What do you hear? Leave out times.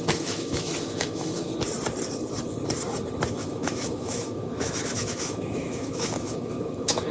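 Paint being wiped off fingers with a wipe: soft, irregular rubbing and rustling.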